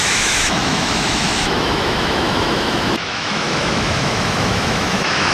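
Alpine mountain stream rushing over rocks: a steady noise of fast-flowing white water. Its level and tone shift abruptly several times.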